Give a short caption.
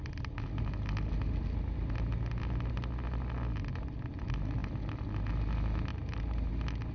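Motorcycle-and-sidecar rig under way, heard from inside the enclosed sidecar: a steady low engine drone with road and wind noise and frequent small clicks and rattles.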